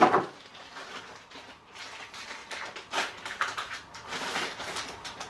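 Scattered light clicks and rustling as a small top-handle chainsaw's removed side cover and bar are handled. The noise is denser and louder in the first half-second.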